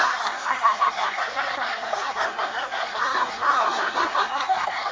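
Laugh track: a crowd of many voices laughing together at a steady level.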